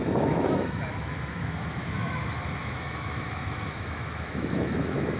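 Outdoor street ambience: a steady hum of road traffic, with indistinct voices briefly at the start and again near the end.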